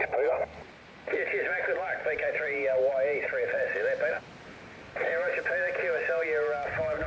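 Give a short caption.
Voices of distant stations coming through an amateur transceiver's speaker on 2 m SSB, thin and band-limited like radio speech.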